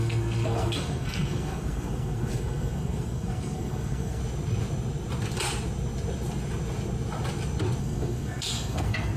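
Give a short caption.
Cafe counter work sounds.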